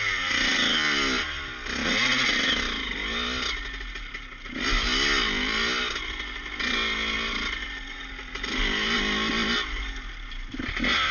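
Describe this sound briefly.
Honda CR125 two-stroke motocross bike being ridden, its engine revving up and falling back many times as the throttle opens and closes.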